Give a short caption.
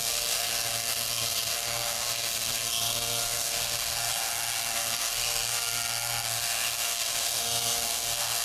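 1973 Montgomery Ward Gilson hydrostatic garden tractor's 16 hp Briggs & Stratton engine running steadily, its pitch wavering briefly a few times as it works under load.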